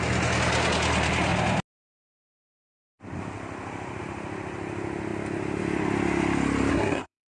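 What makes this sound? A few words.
scooter engine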